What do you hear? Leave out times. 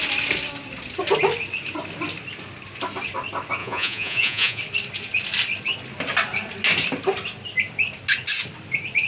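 Small cage birds chirping continuously in the background, with scattered rustles and knocks.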